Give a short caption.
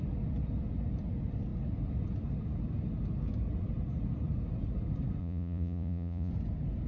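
Cabin noise of an Airbus A321 on final approach: a steady loud rumble of jet engines and airflow.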